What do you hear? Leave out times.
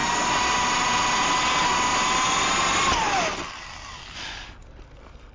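Corded DeWalt electric drill boring through an aluminium tower foot.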